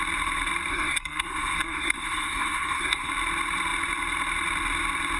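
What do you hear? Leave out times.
BMW F800GS motorcycle's parallel-twin engine running at a steady, unchanging speed as the bike rolls along a grassy dirt track, with a few brief knocks from bumps.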